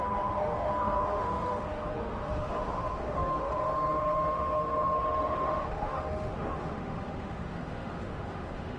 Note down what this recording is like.
Old city and east Jerusalem from rooftop restaurant of Notre Dame center at sunset.